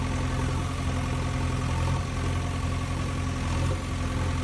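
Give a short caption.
A steady idling engine hum, a low drone that holds constant without revving.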